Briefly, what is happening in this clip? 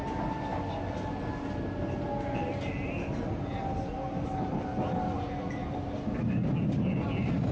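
Singapore MRT train running, heard from inside the carriage: a steady rumble of wheels on rail with faint high tones that slide slowly lower.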